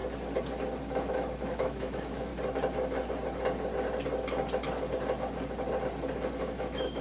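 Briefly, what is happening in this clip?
Shower running.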